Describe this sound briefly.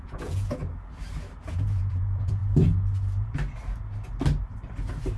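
Cardboard card box and its foam insert being handled by gloved hands: the lid lifted off and the foam pulled out.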